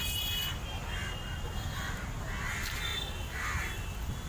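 Crows cawing, about five separate caws spread over a few seconds, over a steady low outdoor rumble.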